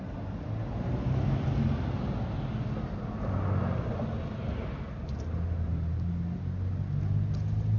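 A car driving past on the street, its tyre noise swelling to a peak about three and a half seconds in and then fading, over a low engine hum.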